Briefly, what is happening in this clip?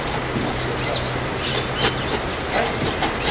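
Outdoor background noise with a steady low hum and scattered short, faint chirps of small birds.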